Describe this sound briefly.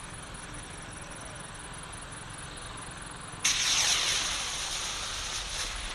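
A firework shooting up into the sky.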